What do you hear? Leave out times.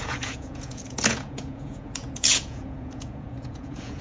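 Desk handling sounds of annotating a paperback: scattered clicks and taps, several of them sharp, and short stretches of paper rustling and tearing, as of pens, highlighters and sticky tabs, over a steady low hum.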